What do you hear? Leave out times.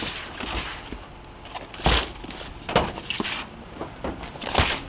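Cardboard boxes being set down and slid across a pickup truck's bed: a string of irregular thumps and scrapes.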